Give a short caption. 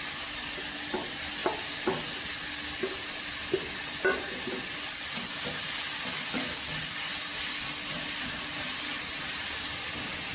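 Chopped onions and grated carrot sizzling steadily in oil in a clay pot, while a wooden spatula stirs them and knocks against the pot.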